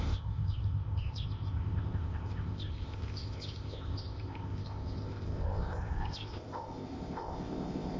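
Small birds chirping outdoors, many short high chirps over a steady low rumble. About six and a half seconds in, the chirping gives way to a plainer outdoor background hum.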